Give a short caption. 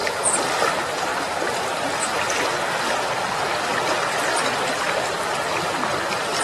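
Shallow stream flowing over stones, a steady babbling rush of water, with faint short high ticks scattered through it.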